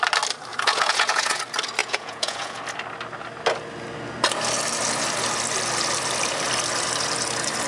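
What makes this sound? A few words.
soda fountain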